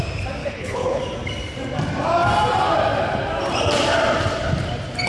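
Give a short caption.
Badminton play in a large indoor hall: shuttlecocks struck by rackets in sharp, irregular cracks, shoes squeaking on the court mats, and players' voices calling out and chatting.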